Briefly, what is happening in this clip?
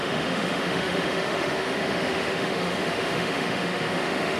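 Large diesel generator set running steadily: a loud, even engine drone with a steady hum held over it.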